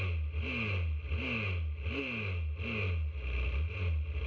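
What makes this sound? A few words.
motorcycle engine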